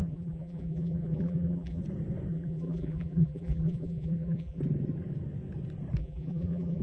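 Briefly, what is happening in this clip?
Underwater sound picked up by a camera submerged while snorkeling: a steady muffled low rumble with scattered sharp clicks.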